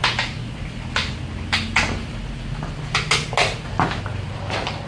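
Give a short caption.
Primer spray gun with a 1.8 mm tip, fed by an air hose, hissing in repeated bursts as the trigger is pulled.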